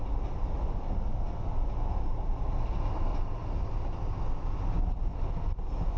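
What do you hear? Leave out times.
Caio Apache Vip 2 city bus heard from the driver's seat while driving in heavy rain: a steady, loud running noise of engine and drivetrain rumble mixed with tyre hiss on the wet road.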